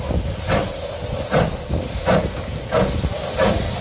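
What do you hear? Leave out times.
Caledonian Railway 0-6-0 No. 828 steam locomotive starting away.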